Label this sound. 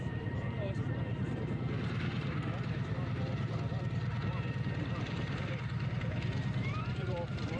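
aircraft engine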